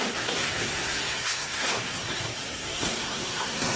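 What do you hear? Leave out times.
Battery-powered Plarail toy trains running on plastic track: the small motors whir and the wheels rattle along the track in a steady stream.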